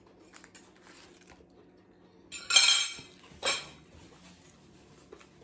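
Eating noises at a breakfast table: dishes and cutlery knocking and clinking. There is a loud crackling burst about two and a half seconds in and a shorter one a second later.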